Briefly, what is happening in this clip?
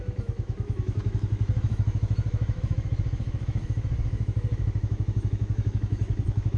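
Motorcycle engine running, a fast, even pulse of firing strokes that holds steady throughout.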